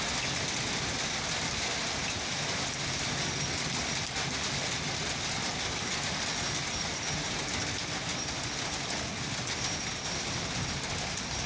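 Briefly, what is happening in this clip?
Indian Railways passenger coaches rolling past on the track, a steady low rumble under an even hiss of rain.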